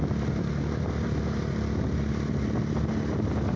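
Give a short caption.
Wind buffeting the microphone on a moving motorbike, with the bike's engine running steadily underneath.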